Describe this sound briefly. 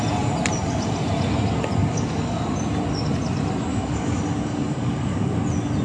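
Elizabeth line Class 345 electric train pulling away from the platform: a rising whine from its electric traction motors fades into a steady rumble as it moves off.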